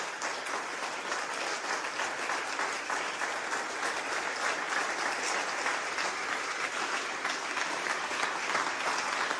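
A roomful of spectators applauding, many hands clapping steadily.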